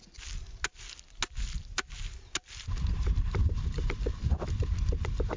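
A knife blade scraping the skin off a chikanda orchid tuber, in sharp strokes about every half second. About two and a half seconds in this changes to a wooden box sieve being shaken over a plastic basin of ground flour: low knocking with many quick ticks.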